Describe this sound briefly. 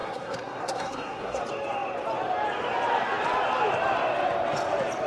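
Live sound of an indoor basketball game: a basketball bouncing on a hardwood court, with crowd voices and shouts echoing through a large hall.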